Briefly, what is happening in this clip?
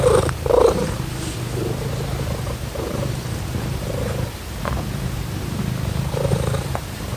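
Domestic tabby cat purring quietly and steadily while being stroked.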